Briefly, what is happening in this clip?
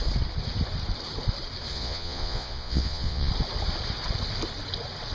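Gusty wind buffeting the microphone in an uneven low rumble, over the wash of small waves lapping against a stony, leaf-strewn lakeshore.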